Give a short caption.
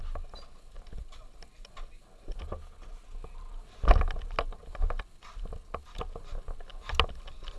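Motorcycle ridden slowly and pulled up on a rough village road, heard from the bike.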